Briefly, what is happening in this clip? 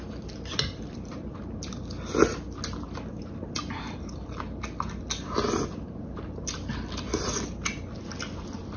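Close-up eating sounds of a person chewing and slurping thin wheat noodles in broth, with many short wet smacks and light clicks.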